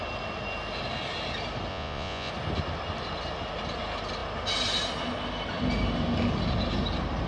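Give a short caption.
Freightliner Class 66 diesel locomotive running light, its engine droning steadily while the wheel flanges squeal in thin high tones.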